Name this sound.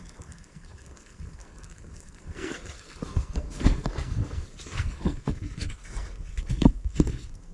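handling noise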